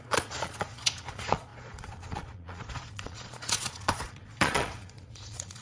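A trading-card hobby box and a foil card pack being handled and opened: scattered sharp crinkles and tearing at irregular moments. A steady low hum runs underneath.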